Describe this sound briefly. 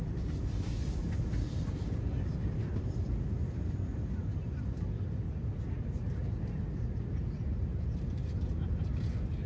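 Airbus A319 on its takeoff roll and lift-off, heard from inside the cabin over the wing: a loud, steady, low rumble of the jet engines at takeoff thrust.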